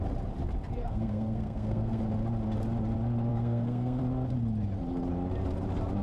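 Off-road rally car's engine heard from on board, running under load with its note climbing slowly, then dropping sharply about four seconds in and settling at a new steady pitch, over rough noise from the track.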